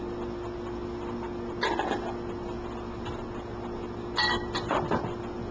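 Cookware clinking and knocking as a frying pan and its utensils are handled: a couple of clicks about one and a half seconds in, then a louder cluster of metallic clinks about four to five seconds in, over a steady hum.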